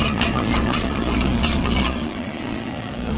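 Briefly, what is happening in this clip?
Heavy diesel engine of earthmoving machinery running steadily, dropping away briefly a few times.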